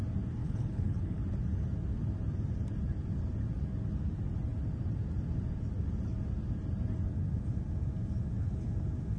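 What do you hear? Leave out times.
Steady rumble of airflow and engines inside a Boeing 787 passenger cabin on approach to landing, with a faint steady hum above it.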